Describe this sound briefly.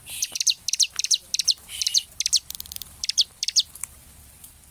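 Bar-winged prinia (ciblek) singing in full voice.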